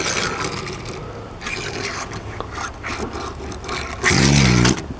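Die-cast toy car rolling and scraping by hand across a wooden surface. Near the end a short hum of a man's voice.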